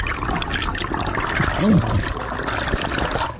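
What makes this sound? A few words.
underwater bubbles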